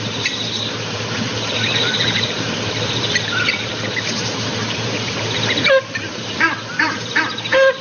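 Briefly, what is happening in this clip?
Steady outdoor hiss with scattered high bird chirps.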